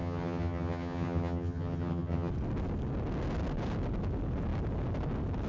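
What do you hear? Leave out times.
Wind rushing over the microphone of a camera carried on a moving mountain bike.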